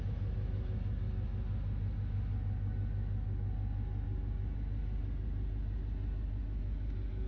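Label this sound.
train engine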